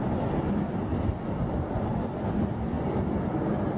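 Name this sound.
freight train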